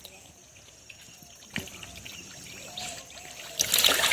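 Bare hands plunging and groping through wet mud and shallow water, a wet splashing squelch that is loudest near the end. Before that it is mostly quiet, with one sharp click about two seconds in.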